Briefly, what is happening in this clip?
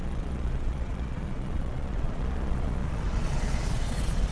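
Car driving in city traffic: steady engine hum and road rumble.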